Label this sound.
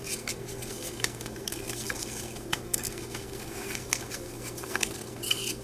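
gym chalk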